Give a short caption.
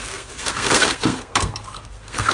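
Hands squeezing and tearing thick slime in a glass bowl: a dense, sticky crackling and popping.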